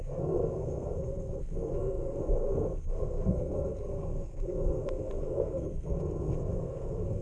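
Muffled underwater rumble picked up by a camera submerged in its waterproof housing. A steady dull wash breaks off briefly about every second and a half, with faint scattered ticks.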